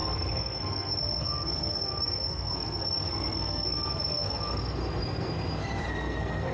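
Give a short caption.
HOT7000-series Super Hakuto diesel express train pulling slowly into the station.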